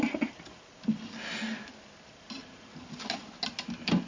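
Glass terrarium front doors being swung shut and latched: a run of light clicks and knocks of glass on its frame, with a short soft hiss between them.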